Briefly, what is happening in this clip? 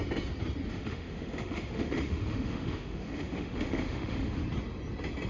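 Freight train's cars (tank cars, covered hoppers, a coil car and gondolas) rolling past close by: a steady rumble of steel wheels on rail with a running clickety-clack over the rail joints.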